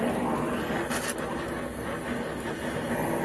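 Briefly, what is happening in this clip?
Oxy-fuel cutting torch flame running with a steady hiss as it is played on a stubborn nut to cut it off.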